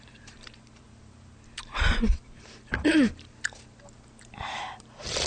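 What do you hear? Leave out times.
Close-miked eating of katsuo udon.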